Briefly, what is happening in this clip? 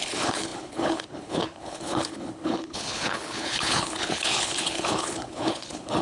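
Crushed ice crunching as it is bitten off in mouthfuls.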